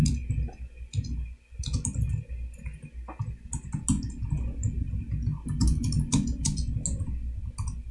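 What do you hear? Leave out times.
Typing on a computer keyboard: quick, irregular key clicks.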